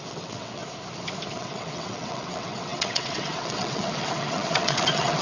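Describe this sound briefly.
Miniature 10¼-inch gauge steam train approaching and passing close by, its running sound growing steadily louder.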